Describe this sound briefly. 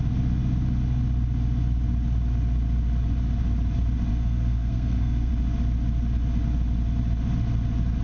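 Piper Warrior III's four-cylinder Lycoming piston engine and propeller running with a steady drone.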